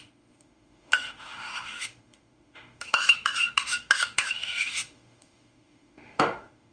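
Stainless steel measuring cup knocking and scraping against a stainless steel mixing bowl as mayonnaise is emptied out, the metal ringing after the taps; a fast run of taps comes in the middle. A single dull thump about six and a half seconds in.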